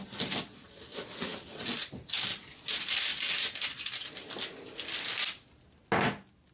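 Divination dice being shaken in the hand, an irregular clattering rattle for about six seconds, then one sharp knock as they are cast.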